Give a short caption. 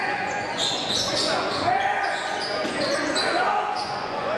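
Basketball being dribbled on a hardwood gym floor during live play, its bounces mixed with indistinct shouting and chatter from players and spectators, echoing in the gymnasium.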